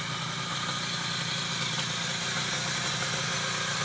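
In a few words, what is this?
motorcycle engine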